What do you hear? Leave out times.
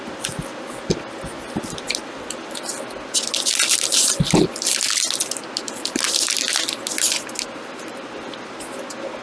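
Trading-card packs and their wrappers being torn open and crinkled, with the cards being handled: irregular short crackling rustles and a few sharp clicks.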